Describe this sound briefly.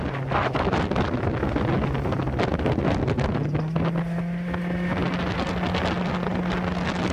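Mercury 60/40 outboard jet motor running at speed on a jon boat.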